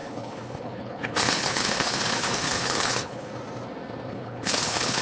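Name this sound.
MIG welder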